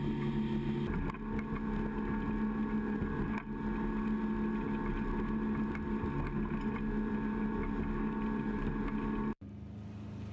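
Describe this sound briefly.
Motorboat running at speed, a steady engine drone over rushing water.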